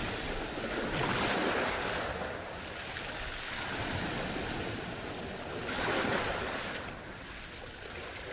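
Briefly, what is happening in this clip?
Ocean surf.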